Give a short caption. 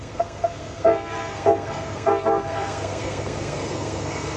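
Amtrak Southwest Chief passenger train approaching at speed, its sound growing steadily louder.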